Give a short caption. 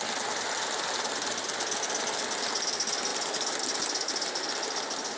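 Gauge 1 model train rolling along garden track: a steady rumble of metal wheels on rail with a light clicking as the long rake of Wagons-Lits coaches runs past.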